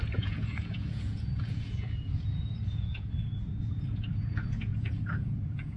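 Low, steady hum of a boat motor running, with scattered small clicks and a few faint high chirps over it.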